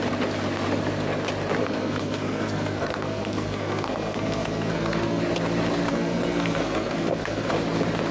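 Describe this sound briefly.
Four-wheel-drive jeep's engine running steadily under load, heard from inside the cabin, with frequent short knocks and rattles as it drives over a rough dirt track. Water sprays up onto the windscreen as it drives through water.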